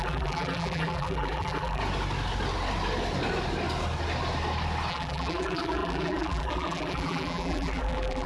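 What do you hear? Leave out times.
Diesel engine of a YuMZ-6 tractor running steadily under way, heard from inside the cab.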